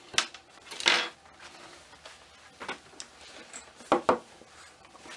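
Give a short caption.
Hard clacks and knocks from a ball-jointed doll's jointed limbs as it is handled and laid down on a desk mat. There are a handful of separate clacks.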